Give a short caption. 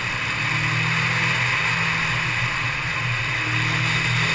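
Car engine revving up and falling back again and again as the car accelerates and slows between cones on an autocross course.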